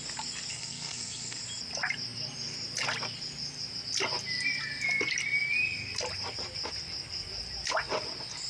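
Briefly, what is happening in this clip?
Steady high-pitched drone of forest insects, with scattered soft knocks and splashes of a person wading through shallow swamp water.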